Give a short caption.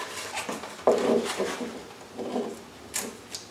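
Light, irregular knocks and rustles of a small painted wooden model boat hull being handled and set on the pages of a book, with the crinkle of blue painter's tape being worked off it.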